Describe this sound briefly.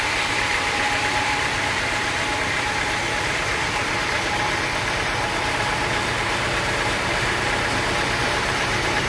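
Band sawmill running steadily as its blade saws through a teak log.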